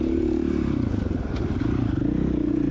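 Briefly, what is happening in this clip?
Dirt bike engine revving up and down continuously as it is ridden over rough, rocky trail. A couple of sharp knocks stand out: stones or the trail striking the bike.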